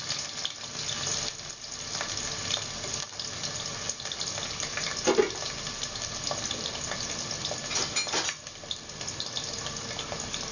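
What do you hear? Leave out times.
Sliced onions sizzling and crackling in hot oil and ghee in a stainless steel pot.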